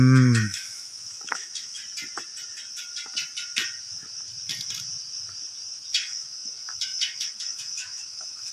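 Steady high-pitched insect chorus of chirring crickets. A short low hum from a man's voice comes at the very start, and light clicks and ticks are scattered through it.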